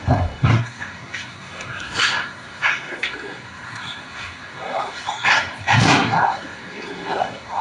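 A dog barking now and then, with voices in the background and a couple of low thumps near the start.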